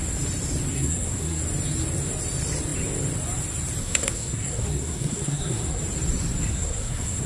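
Steady high-pitched insect chorus over a low rumble, with a single sharp click about four seconds in.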